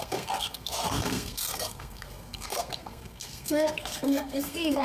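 Clicks and knocks of a cooking pot being handled, with a little liquid sound from the rice and peas. A voice talks in the background from about three and a half seconds in.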